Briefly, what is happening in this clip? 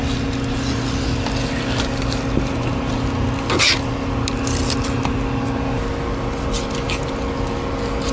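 A steady low machine hum, like an electric motor or compressor running, with a few faint scrapes and ticks of a fillet knife working a barracuda fillet on a plastic cleaning table.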